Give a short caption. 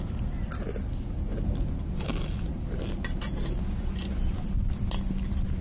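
A metal spoon clinking against a steel plate.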